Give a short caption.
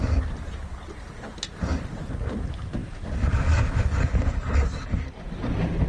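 Wind noise on the microphone and water against a boat hull, with scattered sharp clicks and knocks, while an angler fights a fish on a spinning rod.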